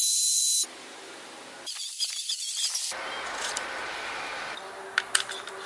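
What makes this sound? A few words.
drill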